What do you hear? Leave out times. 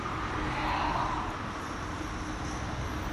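City street traffic: cars passing on a boulevard with a steady tyre-and-engine rumble.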